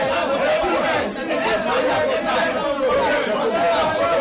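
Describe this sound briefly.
Only speech: a man and a woman talking loudly at the same time, their voices overlapping without a break.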